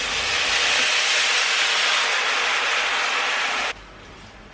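Water poured from a glass into a hot frying pan of oil-toasted vermicelli and rice, hissing loudly as it hits the hot pan and turns to steam. The hiss cuts off suddenly about four seconds in.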